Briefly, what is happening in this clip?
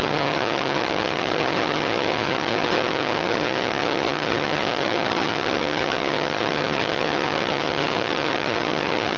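Small waterfall spilling over a rock ledge into a pool: a steady, unbroken rush of water.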